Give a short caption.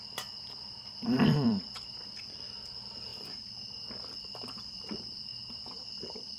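Crickets chirping in a steady, unbroken high trill. Small clicks and gulps come as water is drunk from metal bowls.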